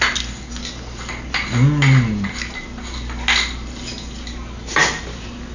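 Wet mouth and chewing sounds from eating a salted fresh tomato slice by hand, with a short hummed "mmm" about one and a half seconds in. Scattered light clicks, and one sharper click about four and a half seconds in.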